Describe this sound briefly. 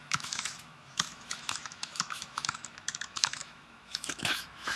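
Typing on a computer keyboard.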